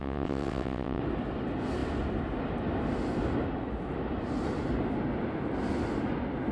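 Steady low rumble of the erupting Cumbre Vieja volcano and its advancing lava flow.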